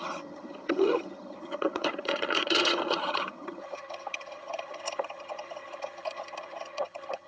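Small hard plastic toy pieces clattering and scattering on a tabletop, with a sharp knock about half a second in and a dense rattle a little later. Then faint, light clicks as single pieces are set down one at a time.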